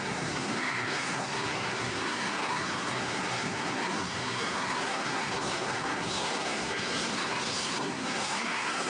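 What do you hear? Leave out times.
Loaded coal hopper cars of a freight train rolling past, their steel wheels clattering over the rail joints.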